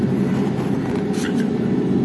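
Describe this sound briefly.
A steady low rumble with a hum runs underneath, like engine or traffic noise. Over it come a few faint scratches of a graphite pencil drawing on paper.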